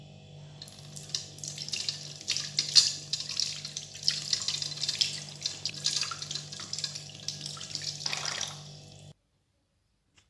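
Water running from a sink tap and splashing over an apple held in the stream, with an uneven splatter. It cuts off suddenly near the end.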